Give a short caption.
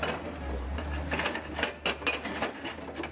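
Excavator-mounted hydraulic breaker hammering on reinforced concrete: a rapid, uneven rattle of chisel impacts over the steady low drone of the excavator's engine.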